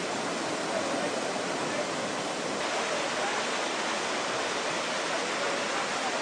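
Waterfall pouring down a rock face and splashing onto the rocks below: a steady rush of water.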